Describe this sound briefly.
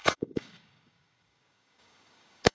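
Gunshots in quick bursts.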